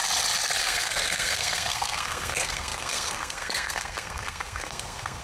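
Pieces of boiled tuna fish roe going into hot oil in a pan and sizzling: loudest at first, then settling to a fading sizzle with scattered pops and spits.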